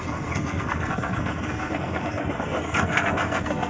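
Small boat engine idling steadily close by.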